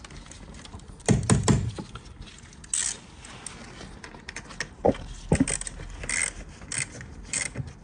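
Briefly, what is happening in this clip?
Small metal clicks, clinks and scrapes of a spanner and battery terminal clamp being fitted and tightened onto the negative post of a car battery.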